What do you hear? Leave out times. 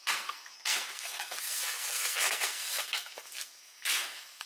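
Bamboo being chopped with a blade.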